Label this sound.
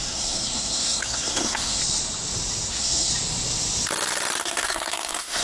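BB gun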